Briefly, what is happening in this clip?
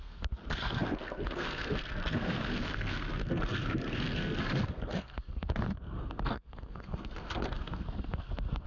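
Whitewater rushing and splashing around a kayak running rapids, loud and unsteady.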